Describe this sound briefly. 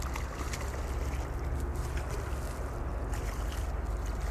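Steady low wind rumble buffeting the microphone, with a few faint ticks scattered through it.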